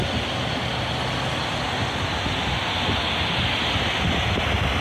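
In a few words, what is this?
wind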